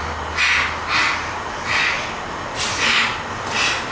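A young child making a string of short, breathy, unvoiced sounds, about six of them, each under half a second, with no voice or pitch in them.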